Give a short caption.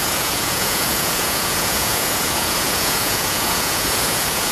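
Power grinder running steadily as it grinds down the striking surface of a steel farrier's tool, flattening its rounded dome; an even, unbroken hiss.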